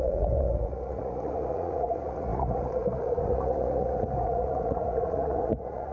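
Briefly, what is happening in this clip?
Steady underwater hum with several even, unchanging low tones, heard through a camera's waterproof housing, with scattered faint clicks.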